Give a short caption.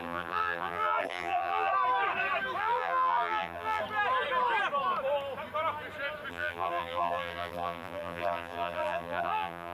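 Indistinct shouting and calls from rugby players on the pitch, mixed with spectators talking on the touchline, coming in bursts.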